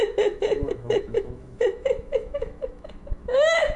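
A woman laughing in a run of quick, high giggles, breaking into a longer high-pitched laugh that rises and falls near the end.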